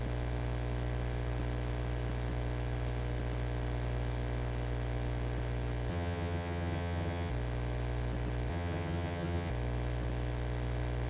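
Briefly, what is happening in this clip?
Steady, unchanging electrical hum with hiss, made of many fixed tones.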